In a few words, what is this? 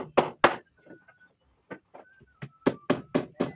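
hammer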